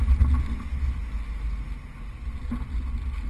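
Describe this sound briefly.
Suzuki four-wheel drive driving on sand, a steady low engine and road rumble with wind buffeting the microphone.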